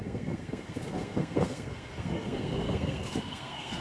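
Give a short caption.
A Greater Anglia electric multiple-unit passenger train approaching and running past close by, a heavy rumble of wheels on rail with scattered clicks.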